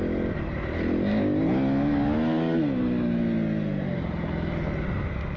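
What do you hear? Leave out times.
Dirt bike engine heard from on board while riding, its pitch rising as the throttle opens and dropping back again and again as the rider accelerates, shifts and rolls off.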